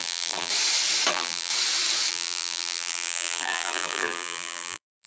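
Chopped onion, tomato and capsicum sizzling in oil in a non-stick kadai while a spatula stirs them, knocking against the pan a few times. About three and a half seconds in, a steel plate is set over the pan as a lid with a few clinks, and the sizzling turns quieter.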